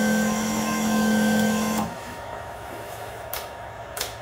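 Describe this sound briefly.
Small electric hoist motor of a 1/12-scale RC crawler crane model, whining at a steady pitch as it lowers the boom.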